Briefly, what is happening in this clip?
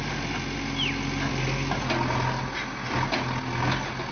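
JCB backhoe loader's diesel engine running under load while its bucket rips down a building, with repeated crashing and clattering of corrugated metal roof sheets and debris.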